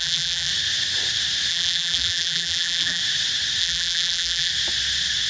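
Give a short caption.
A steady, high-pitched insect chorus that holds an even level without rising or falling.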